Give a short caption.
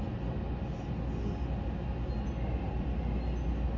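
Odakyu Romancecar limited express running at speed, heard from inside the front of the train: a steady low rumble of wheels on rail with faint clicks, and one short sharp knock late on.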